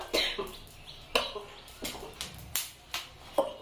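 A person coughing in a string of short, sharp coughs, set off by the pungent smoke of green chillies catching fire while being charred over a flame.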